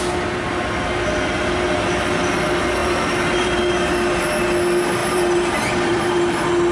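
Intercity train hauled by an E402B electric locomotive arriving at a station: the locomotive passes, then its carriages roll by. A steady whine runs under the rolling noise, breaking off now and then.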